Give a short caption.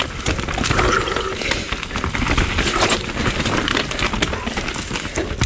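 Full-suspension mountain bike riding down a dirt trail: tyres running over the ground with a continuous clatter of irregular knocks and rattles from the bike.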